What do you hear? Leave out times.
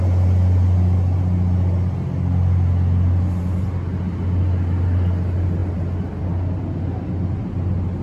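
A diesel multiple-unit express train rolls slowly past the platform as it pulls into the station. Its engines drone low and steady.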